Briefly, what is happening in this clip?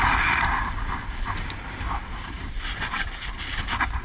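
Skis sliding and carving through snow, a hiss that swells with each turn, over a steady low rumble of wind on the microphone.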